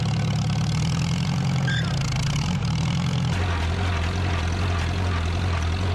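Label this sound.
tractor engine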